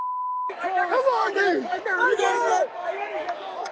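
A censor bleep: one steady high beep about half a second long at the start, with the original audio muted beneath it to cover a swear word. Men's excited voices follow at once.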